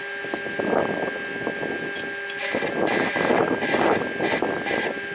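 Stick (arc) welding on steel: the electrode's arc crackles and sputters in dense, irregular spurts from about two seconds in, after a few scattered crackles. A steady high tone runs underneath.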